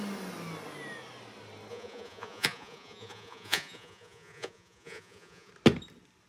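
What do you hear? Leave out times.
Hoover vacuum cleaner running with a steady high motor whine as its hose sucks sand and bits of cut-up pencil-top eraser off a tabletop, with a few sharp ticks of debris going up the hose.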